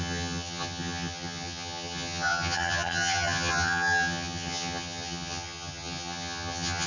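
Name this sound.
rooster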